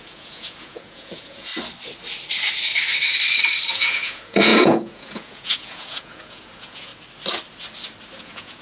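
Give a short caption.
Hands handling tart dough and a tart ring on a silicone baking mat.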